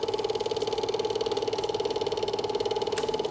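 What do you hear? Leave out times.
Film projector running.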